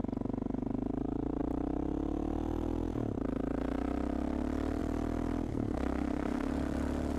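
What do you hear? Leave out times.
Honda XR650L's single-cylinder four-stroke engine running as the motorcycle is ridden.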